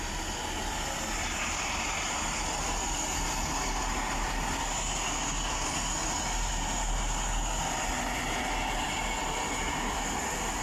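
Two-car Class 165 diesel multiple unit arriving and running slowly past the platform: a steady engine-and-wheel noise that grows louder as the cars pass and eases off near the end.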